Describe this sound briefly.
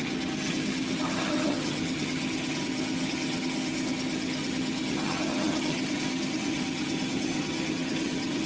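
Anderson Stratos Pro CNC router running with a horizontal aggregate head fitted to its spindle, a steady machine hum over a hiss.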